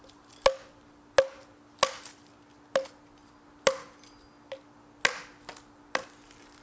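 Estwing hatchet chopping a small branch against a log: about nine sharp strikes at an uneven pace over six seconds, some with a brief ring after the blow.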